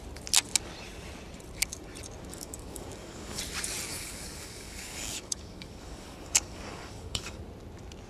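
Baitcasting reel being cast: a few sharp clicks, then a soft rushing whir for about two seconds in the middle as the spool pays out line, and a couple more clicks near the end as the reel is engaged again.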